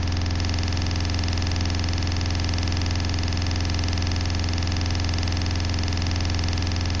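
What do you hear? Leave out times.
A steady, unchanging low electrical hum with a buzzy stack of overtones, the kind of mains hum or ground-loop buzz picked up by a computer recording setup.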